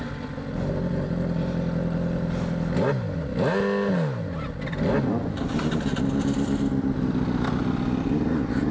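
Benelli motorcycle engine idling, revved in two quick throttle blips about three and a half seconds in, then pulling away as the revs climb near the end.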